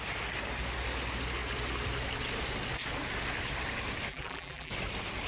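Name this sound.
river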